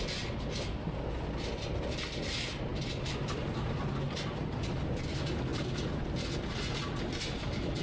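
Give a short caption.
Moving car heard from inside the cabin: steady engine and road rumble with frequent rattling clicks.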